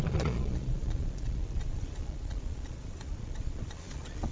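Low engine and road rumble inside the cabin of a 2018 Lexus LX570 with its 5.7-litre V8 pulling away and turning, with faint ticking over it.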